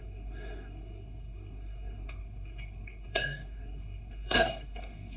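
Metal spoon clinking against a bowl: a light tap about three and a half seconds in, then a sharp ringing clink a second later, over a faint low hum.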